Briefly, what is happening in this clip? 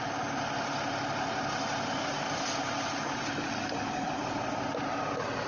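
The crane truck's diesel engine idling steadily, with a few short sharp knocks over it.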